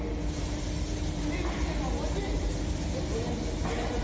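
Steady low rumble of factory machinery, with faint voices in the background.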